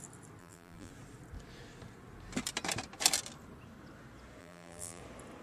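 Brief clatter of sharp clicks and rattles, lasting about a second a little past the middle, as a freshly landed bass, the landing net and the lure are handled on the boat deck.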